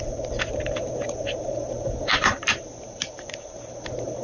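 Small plastic glitter-glue pens being handled and twisted open: a quick cluster of three sharp clicks about halfway through, then two more single clicks, over a faint steady high hiss.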